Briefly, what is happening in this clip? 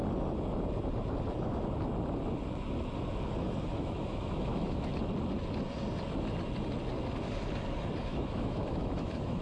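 Wind buffeting a GoPro's microphone on a moving road bike, a steady low rumbling rush mixed with road noise.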